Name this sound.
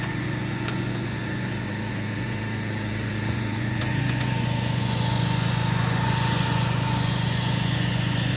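motor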